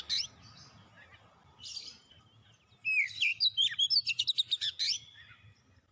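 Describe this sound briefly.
Male Oriental magpie-robin singing.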